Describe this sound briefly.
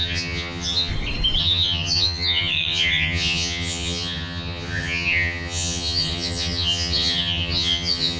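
Many small birds chirping at once, a dense, unbroken chorus of short high chirps and trills.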